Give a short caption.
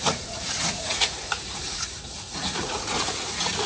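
Steel trowel working wet cement mortar: scraping it up from a mortar trough and slapping and spreading it onto a brick wall, a constant run of scrapes, clicks and wet slaps.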